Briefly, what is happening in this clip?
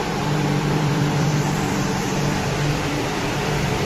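MTR Q-train electric metro train pulling away from the platform: a steady low electrical hum over rolling and running noise.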